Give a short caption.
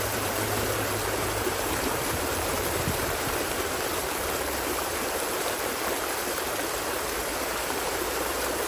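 Stream water flowing steadily.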